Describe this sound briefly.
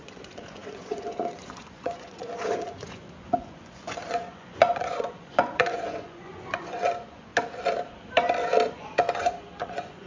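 A metal saucepan scraping thick mole out of a large glazed clay cazuela and knocking against the rim of a steel stockpot.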